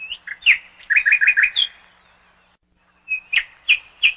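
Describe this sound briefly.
Bird chirping.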